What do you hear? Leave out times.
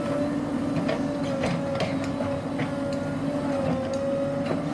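JCB 3DX Super backhoe loader's diesel engine running steadily while the backhoe arm digs, with a steady high whine that dips slightly in pitch now and then. Sharp clanks and knocks from the bucket and arm linkage come at irregular moments.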